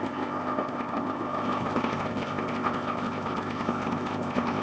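Food processor motor running steadily, its blade mixing flour and water into crumbly noodle dough, with a steady whine over the motor hum.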